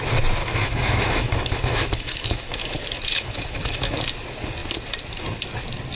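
Low, steady wind rumble on the microphone, with scattered light clicks and knocks from fishing gear being handled on the rocks, and a small bump about half a second in.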